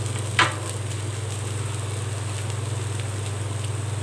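Green gram dosa cooking on a hot tawa, giving a faint, steady sizzle and crackle over a constant low hum. A brief short sound comes about half a second in.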